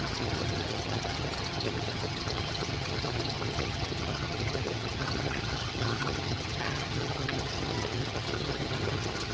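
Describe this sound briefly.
Sweet-and-sour sauce bubbling and sizzling in a wok around fried tilapia. A metal spatula scrapes and taps the pan a few times.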